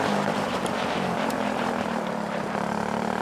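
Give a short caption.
Racing kart's Briggs & Stratton Animal single-cylinder four-stroke engine, heard on board, pulling hard around a dirt oval. Its pitch drops as the kart enters each turn.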